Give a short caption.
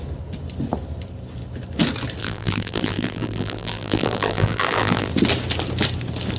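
Parcel packaging being opened by hand: paper, cardboard and plastic wrapping rustling, crinkling and tearing in irregular bursts, with a few sharp knocks from the box being handled.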